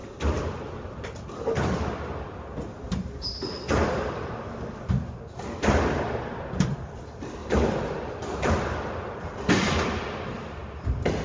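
Squash ball being struck by racquets and rebounding off the court walls during a rally: sharp cracks about once a second, each ringing in the echoing court, with a short high squeak twice.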